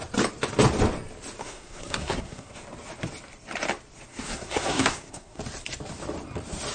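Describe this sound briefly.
A cardboard box of cage parts being handled and unpacked: irregular rustling and scraping with scattered knocks.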